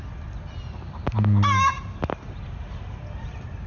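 A sharp click, then a short call of about half a second from a domestic fowl, with a wavering upper pitch, followed by a fainter click.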